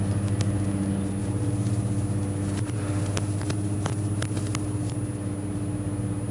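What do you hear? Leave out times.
Nissan GT-R's twin-turbo V6 running at a steady low-rev cruise, a low even drone.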